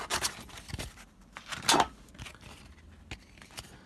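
Short scratchy rubs and clicks as sandpaper rounds off the square-cut edges of a plastic cobblestone sheet, with one sharper click about two seconds in.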